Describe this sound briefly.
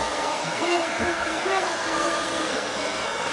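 Handheld hair dryer blowing steadily: a continuous airy rush with a thin, steady whine.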